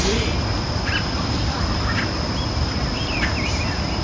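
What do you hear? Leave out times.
Backyard ambience: scattered short bird chirps and a few warbling calls over a steady low rumble.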